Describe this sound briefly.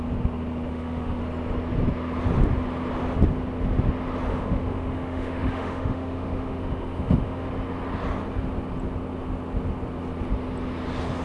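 Honda Gold Wing touring motorcycle's engine running steadily on the move, with wind rushing and gusting over the microphone.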